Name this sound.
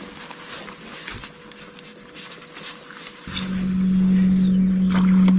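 trolling motor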